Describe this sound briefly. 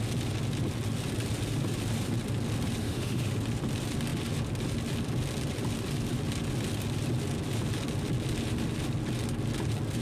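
Steady noise inside a car driving in the rain: rain on the car and tyres on the wet road over a low, constant road drone.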